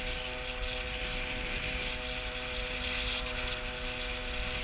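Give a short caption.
Peugeot 103 moped's 50cc two-stroke single-cylinder engine running at a steady cruising speed, its note holding pitch, with wind rumble on the microphone.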